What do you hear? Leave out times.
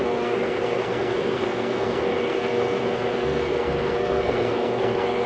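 Gyroplane's engine and pusher propeller running steadily at a constant note, with wind rushing over the open cockpit.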